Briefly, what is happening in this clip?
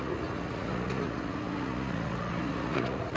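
Hydraulic demolition excavator's diesel engine running under load while concrete is crushed and broken, with crunching, cracking and falling debris. Several sharp knocks of concrete breaking stand out above the engine.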